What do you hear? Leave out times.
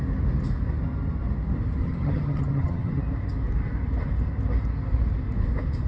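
Inside a Budd RDC rail diesel car under way: the steady low drone of its diesel engines and the rumble of the wheels on the track.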